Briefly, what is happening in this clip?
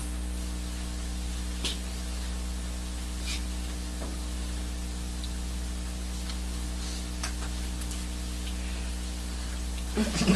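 Steady electrical mains hum with faint clicks and rustles, from hands moving while signing.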